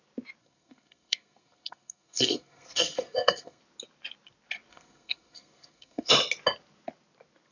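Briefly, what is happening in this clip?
Metal spoon stirring and scraping through sliced strawberries and a soft creamy mixture in a glass bowl: small clinks and wet squishes.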